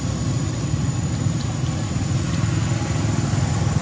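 Steady low rumble of outdoor background noise, with a thin, steady high tone running through it. No distinct animal call or other event stands out.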